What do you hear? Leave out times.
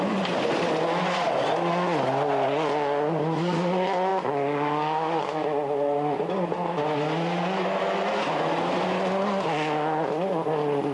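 Ford Focus WRC rally car's turbocharged 2.0-litre four-cylinder engine driven hard, its pitch climbing and dropping again and again as it revs up through the gears and lifts into the bends.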